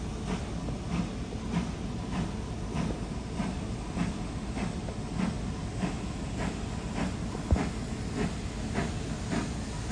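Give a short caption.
GWR Saint class 4-6-0 steam locomotive No. 2999 drawing slowly along a platform under steam.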